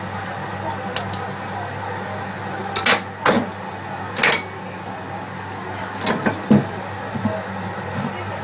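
A carrot being peeled and handled over a plastic cutting board: a few faint clicks, then four sharp knocks over a few seconds, over a steady low hum.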